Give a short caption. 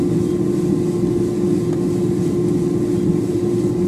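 Diedrich drum coffee roaster running steadily with a 15-pound batch of beans in the drum, in the early drying stage of the roast. A steady machine hum with one strong droning tone over an even rushing noise.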